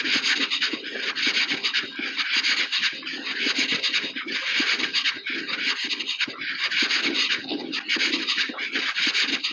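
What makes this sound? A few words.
footsteps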